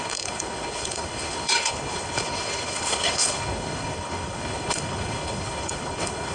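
Metal frying pan clinking against the folding wood stove as it is handled and set on top, with one sharp ringing clink about one and a half seconds in and a few lighter clicks after.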